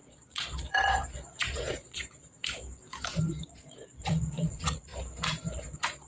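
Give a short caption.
Close-miked wet chewing and lip-smacking of soft, ripe jackfruit flesh: a quiet start.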